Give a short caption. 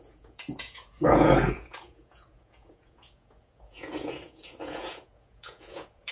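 A man eating soup: noisy slurps of broth from the bowl and the spoon.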